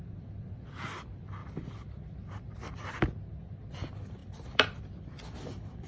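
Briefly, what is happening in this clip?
Handling noise from a canvas-and-suede high-top sneaker being turned in the hands over a cardboard shoebox: irregular soft rustling and scraping with scattered taps.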